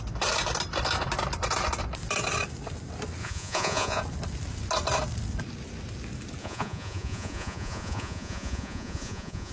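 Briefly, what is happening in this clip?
Lamb pieces on skewers sizzling over a fire.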